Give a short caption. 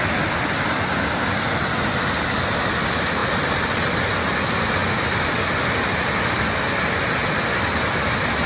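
Waterfall pouring over rock into a plunge pool: a steady, unbroken rush of falling water.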